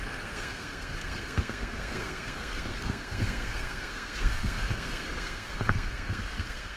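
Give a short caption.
Whitewater rapids rushing around a kayak, with scattered sharp splashes.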